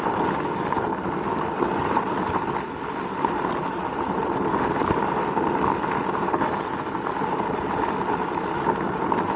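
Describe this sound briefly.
Onewheel XR rolling over a gravel dirt trail: the tyre crunching steadily on grit and pebbles over a steady hum from the hub motor, with an occasional sharp tick from a stone.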